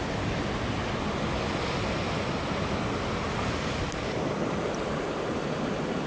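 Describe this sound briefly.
Ocean surf breaking and washing in among large boulders on a rocky shore.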